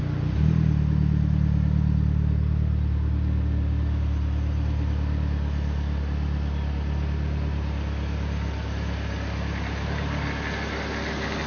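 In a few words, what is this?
car engine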